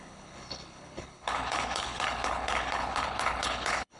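A quick, evenly spaced run of about eleven sharp percussive hits, roughly four a second, starting about one and a half seconds in and cut off abruptly at the end.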